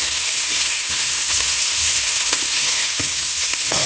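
Par-boiled cauliflower florets sizzling as they fry in hot oil in a kadai, with a few knocks of a spatula stirring them. Near the end a low steady hum or tone comes in.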